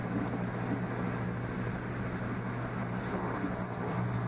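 The Laundry Alternative super-compact automatic washer in its intermediate spin cycle: the drum spinning, giving a steady motor hum with a low, even tone under a whirring hiss.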